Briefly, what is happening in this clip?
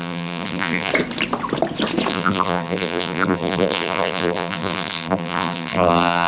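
A man gulping a drink from a plastic bottle: a run of small wet swallowing clicks.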